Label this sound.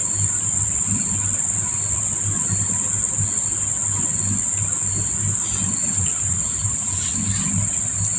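insects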